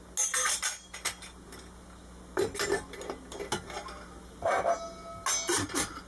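Stainless-steel parts of a Cadence Picolla CAF-105 electric percolator clinking and knocking as the coffee basket on its stem, the perforated spreader plate and the lid are fitted into the steel pot. The sound is a few separate metal clinks in small clusters, and one knock about four and a half seconds in rings briefly.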